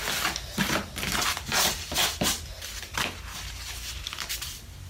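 Rotary cutter rolling through the wallet's lining and cork fabric along a clear acrylic ruler, trimming off the excess. This is followed by a handful of light clicks and taps as the ruler and cutter are lifted and set down on the cutting mat.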